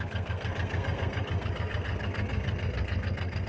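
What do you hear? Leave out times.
Nibbi G 119 motoagricola's engine running steadily with an even, rapid beat.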